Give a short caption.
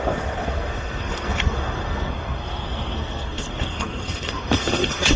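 A Tesla's doors and rear seat being handled: a few sharp clicks and knocks.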